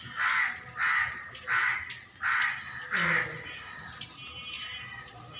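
A bird calling five times in quick succession, each call short and loud.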